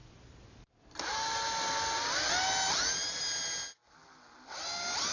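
Cordless drill with a small twist bit boring screw holes through a plastic bucket-topper lid. There are two runs, the first starting about half a second in and the second near the end, and each time the motor whine rises in pitch as the drill speeds up.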